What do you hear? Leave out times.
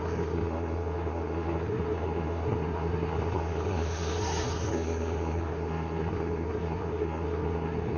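Motorhome on the road, a steady drone of engine and road noise.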